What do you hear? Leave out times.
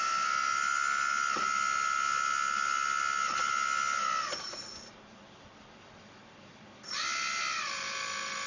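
Small electric hydraulic pump of a scale RC truck whining steadily while a telescopic cylinder lifts and lowers the tipping frame.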